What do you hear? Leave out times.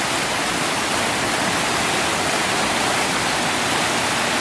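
Shallow rocky river running over stones: a steady rush of water.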